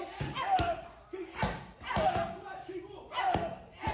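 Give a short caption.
Muay Thai pad work: punches and kicks smacking leather Thai pads and a belly pad in a quick, uneven series of sharp hits, with short shouted calls riding along with the strikes.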